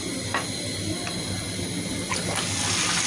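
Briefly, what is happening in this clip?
Hot oil in a pan hissing faintly, with a click or two.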